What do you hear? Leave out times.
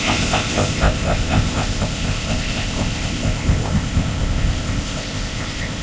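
A steam-hauled train of passenger coaches pulls away, wheels clicking rapidly over the rail joints with a steam hiss.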